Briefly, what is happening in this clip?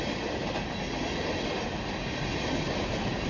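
Freight train of steel hopper cars rolling past close by: a steady rumble and clatter of wheels over the rail joints, with no pause between the cars.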